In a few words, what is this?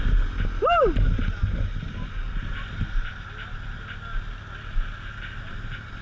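motorcycle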